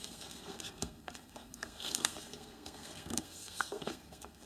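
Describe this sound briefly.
Folded origami paper rustling and crinkling as hands fold, press and tuck paper units together, in irregular crisp rustles and clicks.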